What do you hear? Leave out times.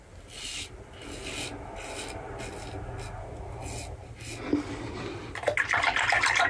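Open-comb safety razor scraping stubble through shaving lather in short strokes on a south-to-north, against-the-grain pass.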